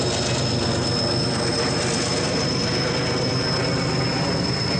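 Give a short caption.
Loaded coal train rolling along the track, its wheels giving a steady high squeal over a constant low rumble.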